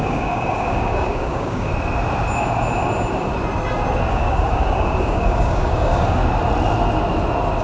Soundscapes > Urban
A mono recording of a late-evening city protest in the Vake district of Tbilisi on 15_05_24. Features chanting crowds, calls of “Sakartvelo,” car horns, distant marching groups, and occasional children’s voices. A vivid and authentic urban protest atmosphere. If you’d like to support my work, you can get all my ambience recordings in one pack on a pay-what-you-want basis (starting from just $1). Your support helps me continue creating both free and commercial sound libraries! 🔹 What’s included?